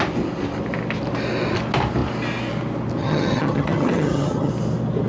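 Plastic clunks and knocks from the dust compartment and filters of a bagless vacuum cleaner being handled and knocked, shaking dust loose. The loudest knock comes about two seconds in, with a cluster of knocks near four seconds.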